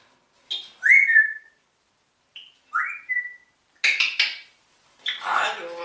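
Congo African grey parrot vocalising: short clicks and raspy calls, with two whistles that rise and then level off, about one and three seconds in, and a longer raspy call near the end.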